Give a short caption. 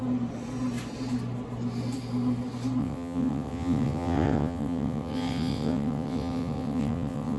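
Pohl Schmitt bread machine's kneading motor running with a steady hum as the paddle works the dough, with a few faint knocks.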